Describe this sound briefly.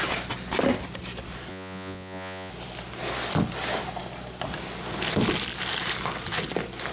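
Plastic containers being handled on a stone countertop: a shaker cup and a tub of creatine powder give scattered knocks and clicks of lids and plastic, with crinkling of a plastic bag.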